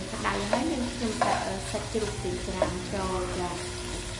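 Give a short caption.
Diced fatty pork sizzling as it fries in a steel wok, stirred and scraped with a metal ladle.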